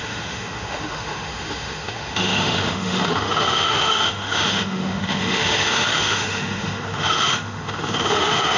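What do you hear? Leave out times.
Wood lathe turning a block of palm wood.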